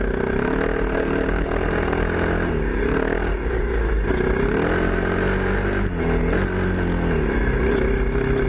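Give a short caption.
Honda CRF250L's single-cylinder four-stroke engine under way on a dirt trail, its revs rising and falling again and again with the throttle, with wind rumble on the microphone and clatter over bumps.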